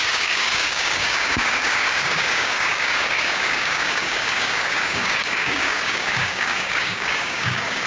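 Audience applauding in a lecture hall, a steady clatter of many hands that slowly tapers off. A single sharp knock rings out a little over a second in.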